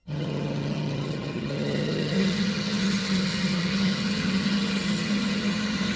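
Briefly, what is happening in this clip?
Modified John Deere diesel pulling tractor at full throttle, hauling the pulling sled down the track.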